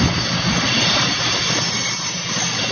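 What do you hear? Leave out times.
Freight train passing close by.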